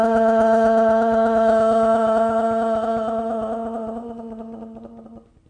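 A woman's voice intoning a long open 'Aah' on one steady pitch, a yoga vocal-toning exercise, while she taps her chest with loose fists so the tone flutters slightly. The tone fades gradually and stops about a second before the end.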